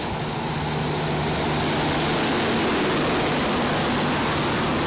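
LHB passenger coaches of an express train rolling past close by at low speed: steady wheel-on-rail rumble and rushing noise with a low steady hum underneath.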